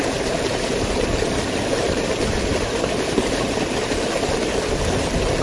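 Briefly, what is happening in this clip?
Shallow stream rushing and splashing over boulders in a small cascade, a steady noise of running water.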